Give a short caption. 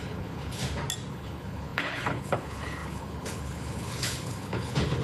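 Metal spoon clinking and scraping against a bowl of rice porridge while eating, in a handful of separate sharp clinks.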